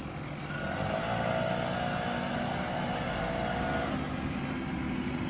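Grapple truck's engine running steadily under load, with a whine from its loader about a second in that stops about four seconds in.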